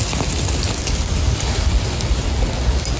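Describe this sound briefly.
Lamb rib chops on metal skewers sizzling over hot charcoal, with many small pops and crackles scattered through a steady faint hiss.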